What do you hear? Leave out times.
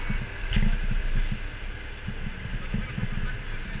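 Wind buffeting the microphone of a bike-mounted action camera while riding, an uneven low rumble over a steady hiss of road and traffic noise, with a few faint clicks.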